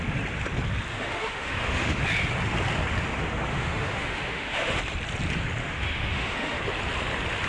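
Wind buffeting a phone microphone over the wash of shallow sea water, with splashing from people wading through it.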